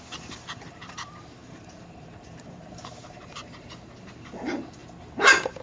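Peekapoo puppies moving about, with light clicks and scratches and a faint whimper around the middle. A short, sharp puppy vocalisation comes about five and a half seconds in and is the loudest sound, with a softer one just before it.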